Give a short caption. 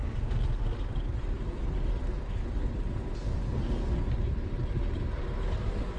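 Steady low rumble of wind buffeting a bicycle-mounted action camera's microphone while riding.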